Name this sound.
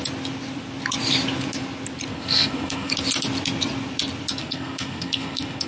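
keyboard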